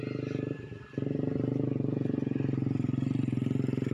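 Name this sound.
engine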